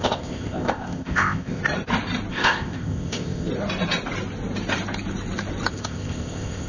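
Kitchen food-prep noise: irregular knocks and clatter of utensils and ingredients being handled, over a steady low hum.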